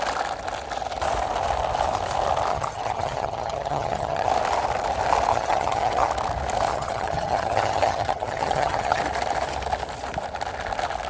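Hard plastic wheels of toy dump trucks rolling over rough concrete paving: a steady, gritty rolling noise.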